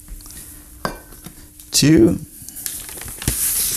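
A measuring cup scooping flour from a paper flour bag: the bag rustles and the cup clicks and scrapes as the flour is dug out and levelled. A brief louder sound with a falling pitch comes about two seconds in.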